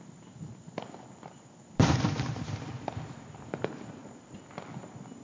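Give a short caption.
Aerial fireworks shells bursting.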